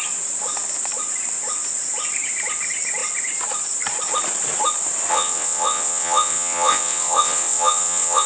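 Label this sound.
waterhen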